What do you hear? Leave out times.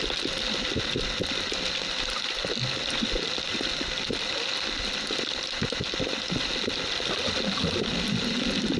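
Underwater ambience recorded from the seabed: a steady hiss crackling with many small clicks.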